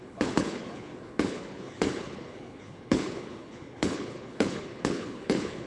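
Aerial firework shells bursting one after another, about ten sharp bangs in quick succession, each dying away before the next.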